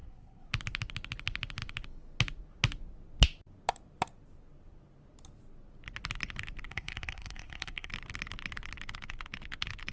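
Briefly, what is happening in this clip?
Fast typing on a Zoom65 V2 mechanical keyboard with lubed and filmed Gateron Oil King linear switches, a PC plate and PBT keycaps, and no foam inside: a steady stream of keystroke clacks.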